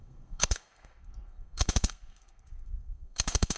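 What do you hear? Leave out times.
Silenced Sten Mk4(S) submachine gun with its ported barrel and integral suppressor firing subsonic 9mm in three short full-auto bursts.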